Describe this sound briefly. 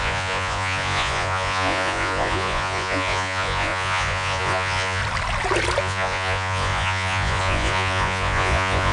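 Small creek running over a shallow riffle.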